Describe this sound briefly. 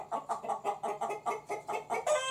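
A hen cackling: a fast run of clucks broken by four loud drawn-out squawks, the 'petok-petok' cackle typical of a hen that has just laid an egg.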